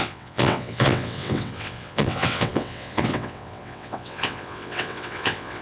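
Metal knocks and clinks of tools and parts against an aluminium Harley-Davidson Sportster engine case being worked on by hand: several sharp knocks in the first three seconds, then lighter ticks about twice a second.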